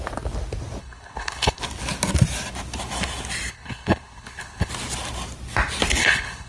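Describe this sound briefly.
A toy's cardboard box being opened by hand: tearing and crinkling of the packaging, with irregular clicks and scrapes as cardboard and plastic are handled.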